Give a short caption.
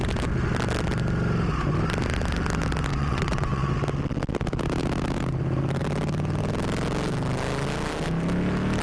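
Ducati Panigale 959's V-twin engine heard onboard at riding speed, its pitch rising and falling with throttle and gear changes, with wind rushing over the microphone.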